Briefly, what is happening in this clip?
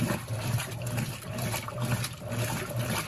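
Brastemp Total 9 kg top-loading washing machine filling with water during its rinse.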